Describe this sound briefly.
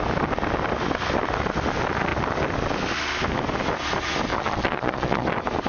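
Wind rushing over the microphone with road noise from a moving vehicle: a loud, steady rush with rapid buffeting.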